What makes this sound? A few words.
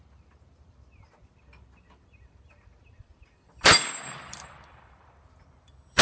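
gunshots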